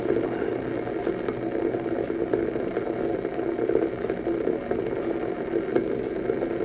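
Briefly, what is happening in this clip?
Water in a glass beaker on a hot plate, heating just short of boiling: a steady rumbling hiss with faint cracking as vapour bubbles form at the bottom and collapse before reaching the surface. This is the sound of water that is not yet at a full rolling boil.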